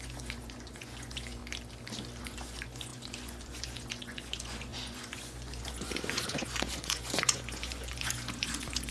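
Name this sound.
puppies eating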